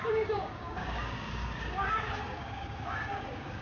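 Street sound from a phone recording: scattered voices of people calling out, with a low vehicle sound passing between about one and two seconds in.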